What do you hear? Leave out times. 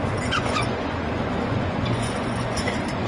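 Budgerigars in a cage, mostly quiet over a steady low background hum.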